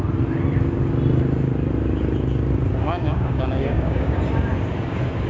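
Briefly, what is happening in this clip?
Steady road-traffic rumble.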